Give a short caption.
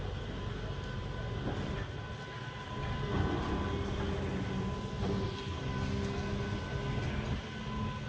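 Volvo long-reach demolition excavator running with a steady engine drone and high steady tones, and a few sharp knocks and crashes as concrete is broken off a building being demolished.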